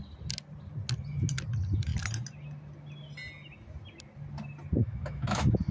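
Scattered light clinks and knocks of metal hand tools being handled, with a few bird chirps and a low steady hum in the background.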